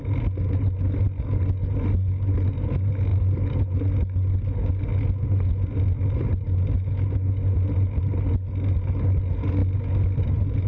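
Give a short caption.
Steady low droning rumble of a bicycle rolling along a concrete sidewalk, picked up through a seat-post-mounted GoPro Hero 2: the bike's rolling and frame vibration carried into the camera, with many small knocks as it crosses the sidewalk joints.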